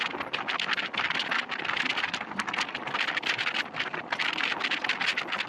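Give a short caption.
Express train coaches running at speed, heard from the side of a moving coach: a steady rush of wind buffeting the microphone, with a fast, irregular clatter of wheels and fittings.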